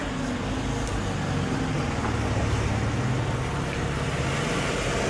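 A car driving slowly along the street toward the listener, its engine hum and tyre noise growing gradually louder.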